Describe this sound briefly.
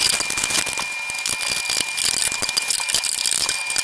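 Polymer and metal parts of a Tipton Ultra Gun Vise being unpacked and set down on a wooden workbench: a quick run of clicks, knocks and rattles.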